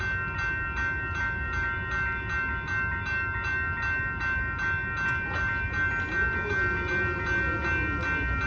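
Railroad crossing bell starts ringing as the crossing activates, striking evenly about three times a second with a steady ringing tone.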